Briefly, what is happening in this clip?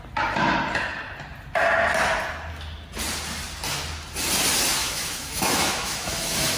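A series of about six sharp knocks and taps, each ringing or rustling briefly before fading.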